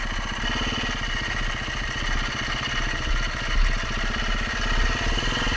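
KTM 350 EXC-F dirt bike's single-cylinder four-stroke engine running steadily, its exhaust pulses coming evenly.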